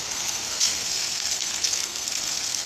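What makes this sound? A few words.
footsteps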